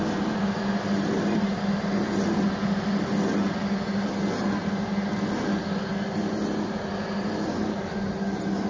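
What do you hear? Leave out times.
3E659 drill-bit grinding machine running.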